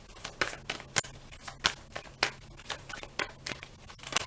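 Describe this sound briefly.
Tarot cards being shuffled and handled in the hands.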